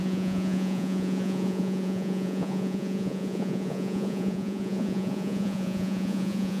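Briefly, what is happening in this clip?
Motorboat engine running steadily at towing speed, a constant drone over the hiss of the churning wake and spray.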